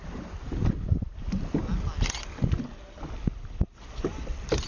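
Wind buffeting the microphone over water rushing past a moving boat's hull, with two short hissing splashes of spray.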